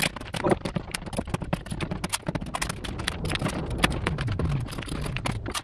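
Plastic door vapour barrier being pulled away from its sticky butyl sealant and handled: dense, irregular crinkling and crackling of the sheet throughout.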